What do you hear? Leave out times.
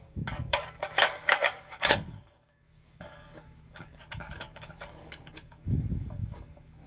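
Sharp metallic clicks and taps from handling an AR-15 lower receiver and working its newly fitted extended bolt catch, in small clusters, with several dull handling thumps.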